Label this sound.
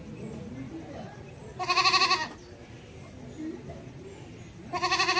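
goat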